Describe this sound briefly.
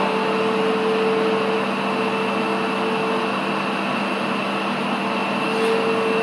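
Vacuum cleaner running steadily, its motor hum holding one even pitch throughout.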